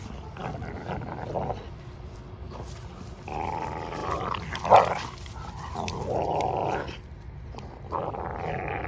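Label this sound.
dog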